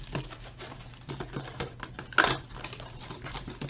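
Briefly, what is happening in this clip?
Hands tearing open cardboard trading-card boxes and handling the wrapped card packs inside: scattered rips, crinkles and taps, over a steady low hum.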